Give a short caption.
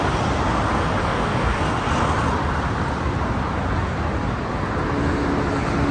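Steady outdoor city ambience of distant road traffic.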